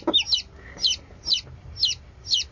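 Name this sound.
chick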